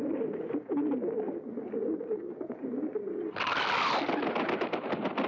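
A flock of pigeons cooing, then about three and a half seconds in a sudden loud burst as the flock takes off in a rapid clatter of wingbeats.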